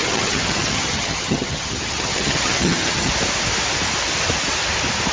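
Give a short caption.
Waterfall pouring close by, a loud steady rush of falling water with a few thumps.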